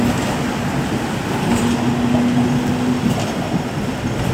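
Hong Kong double-decker tram running along its street track: a continuous rumble and rattle of the car in motion, with a steady low hum for about a second and a half midway.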